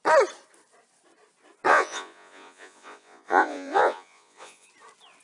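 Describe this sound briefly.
Dogs barking in short, separate calls during rough play.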